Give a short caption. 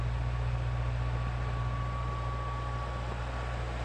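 Narrow-gauge diesel locomotive's engine running steadily with a thin whine as it approaches, growing slightly louder.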